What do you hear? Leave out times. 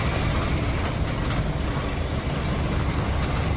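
Blue Bird Wanderlodge motorhome under way, heard from inside the cab.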